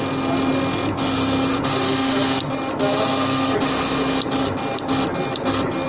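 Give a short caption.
Elliott 803's drum plotter drawing: its stepping motors buzz in a steady tone while the pen carriage and paper drum move, broken by frequent sharp clicks and brief gaps as the moves start and stop.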